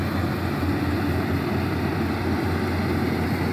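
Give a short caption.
Yanmar rice combine harvester running steadily under load while it cuts rice, its diesel engine and threshing machinery giving a deep, constant drone.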